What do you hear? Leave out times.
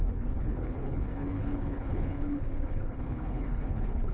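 Scania K420EB coach under way, heard from inside the passenger cabin: the steady low rumble of its rear-mounted engine and road noise.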